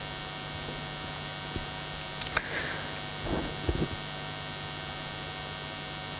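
Steady electrical mains hum from the sound system, with a few soft knocks about two to four seconds in.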